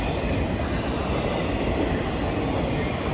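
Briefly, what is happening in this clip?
Freight train cars rolling past close by: double-stack container cars, boxcars and autoracks. Their steel wheels make a steady rumble and clatter on the rails.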